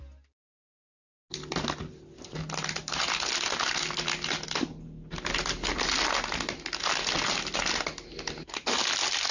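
Crinkling and rustling of LEGO packaging handled close to the microphone, a dense irregular crackle in bursts. It starts about a second in and pauses briefly a few times.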